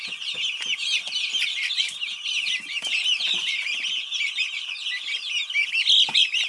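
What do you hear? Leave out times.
A brood of Easter Egger chicks peeping continuously, many high chirps overlapping into a steady chatter, with scattered soft taps among them.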